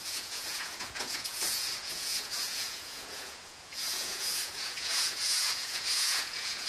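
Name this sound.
cardboard box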